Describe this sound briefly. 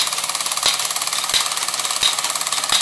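Fleischmann 1213 overtype model steam engine running briskly and belt-driving tinplate workshop models: a rapid steady rattle of the engine, line shaft and belts, with a thin steady tone.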